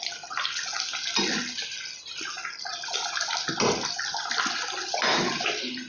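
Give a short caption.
Thick dry-fish curry bubbling in a nonstick pan and being stirred with a steel ladle: wet sloshing and simmering, with a few sharp taps of the ladle on the pan.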